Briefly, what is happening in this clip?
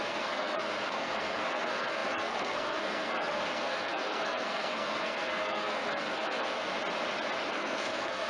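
Steady cabin noise of a car driving at highway speed, about 75 km/h: an even rush of tyre and wind noise with no change in pitch.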